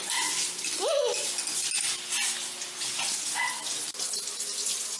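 Metal fork clinking and scraping on a ceramic plate of spicy noodles, with a few short pitched vocal sounds from the eater, the loudest about a second in.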